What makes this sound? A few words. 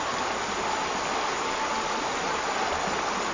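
river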